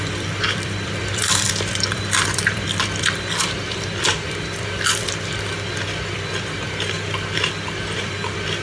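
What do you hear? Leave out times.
Crisp batter-fried spinach leaves crackling as fingers press and break them.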